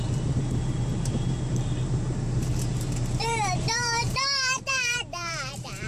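Steady low rumble of a moving car's cabin, and from about three and a half seconds in a toddler's high, drawn-out vocal sounds with a wavering pitch, several in a row.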